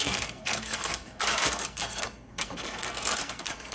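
Parchment paper crackling and rustling on a baking pan as raw biscuit-dough rounds are set down on it, an irregular run of crackles and light taps.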